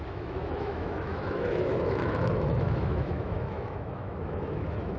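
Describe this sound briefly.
Airbus A380 jet engines at takeoff power as the four-engined airliner lifts off and climbs.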